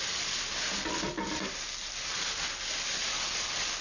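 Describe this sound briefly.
Plastic baking bag crinkling and rustling as the potatoes and meat inside are shaken and worked by hand to mix them.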